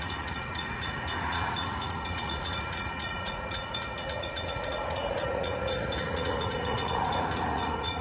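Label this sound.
train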